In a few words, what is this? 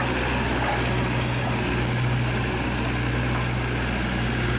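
backhoe loader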